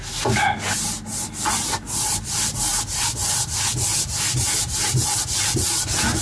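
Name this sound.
cloth wiping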